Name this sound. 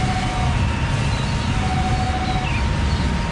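siren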